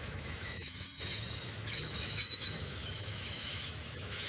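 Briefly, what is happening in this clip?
Double-stack intermodal freight train rolling past: a steady rumble of wheels and cars.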